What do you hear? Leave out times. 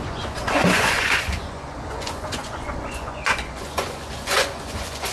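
Backyard hens clucking in short calls.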